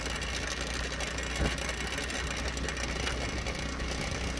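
Two-wheeler's engine running steadily while riding, mixed with wind and tyre noise on a wet dirt road, with a single thump about one and a half seconds in.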